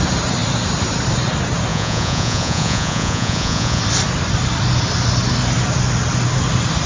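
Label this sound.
airbrush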